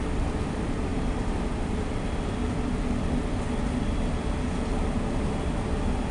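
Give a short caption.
Running noise of a JR 313 series 2600-subseries electric multiple unit heard from inside the car while cruising between stations.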